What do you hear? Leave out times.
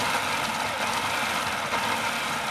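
Food processor motor and blade chopping whole Oreo cookies into crumbs.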